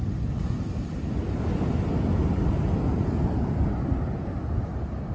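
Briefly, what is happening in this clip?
Heavy surf from a large ocean swell breaking over rocks and washing up the beach.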